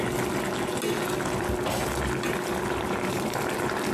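Coconut-milk fish stew bubbling at a boil in a pan, with a steady faint hum underneath. There are a few light knocks of the ladle against the pan: about a second in, near two seconds, and near the end.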